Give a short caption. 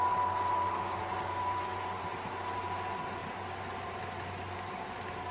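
Model diesel locomotives, sound-equipped, passing on a layout with a steady whine and hum.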